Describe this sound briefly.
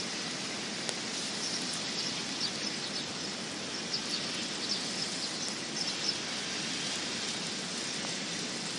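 Wet snowfall and wind in pine branches: a steady hiss with an uneven, light patter of flakes on the needles.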